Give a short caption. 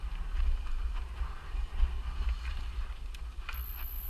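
Mountain bike ridden along a forest trail: tyres on dirt and the bike rattling, with many small clicks over a deep wind rumble on the microphone.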